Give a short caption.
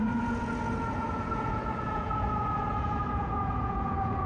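FDNY fire engine's siren sounding as the truck pulls away, its wail sliding slowly down in pitch. A low steady drone.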